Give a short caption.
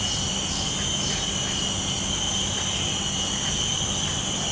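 Steady chorus of insects: an unbroken high-pitched buzzing with runs of short, rapid chirps over it.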